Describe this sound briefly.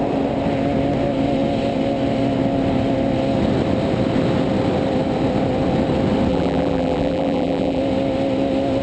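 Sport motorcycle engine running at road speed under heavy wind and road rush.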